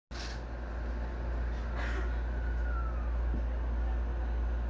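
Running noise of a JR Kawagoe Line electric commuter train moving off slowly, heard inside the driver's cab: a steady low rumble that starts under half a second in.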